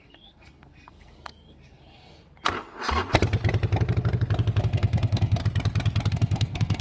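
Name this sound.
motorcycle engine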